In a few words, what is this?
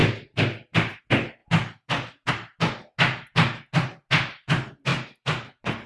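jumping feet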